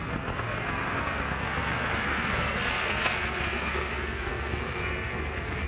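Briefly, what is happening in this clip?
Street traffic.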